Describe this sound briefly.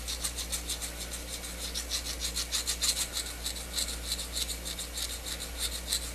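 Small needle file rasping back and forth across the rim of a metal can wheel in quick, steady strokes, smoothing its edge.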